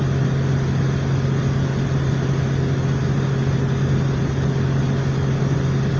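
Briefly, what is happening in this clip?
Class 175 diesel multiple unit running at steady speed, heard inside the passenger saloon: the underfloor Cummins diesel engine holds one constant low note over even wheel-and-rail rumble.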